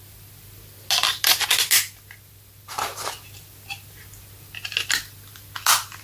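Plastic clicks and clatter as the battery is pressed into a Nokia 3410 mobile phone and the back cover is fitted on, with one sharp snap about five and a half seconds in.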